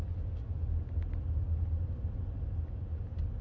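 Steady low rumble of a car heard from inside its cabin, with a couple of faint ticks about half a second in.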